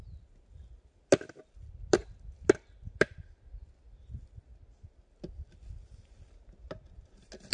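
Shovel chopping into the ground while digging: four sharp strikes roughly half a second apart, then three more spaced out near the end.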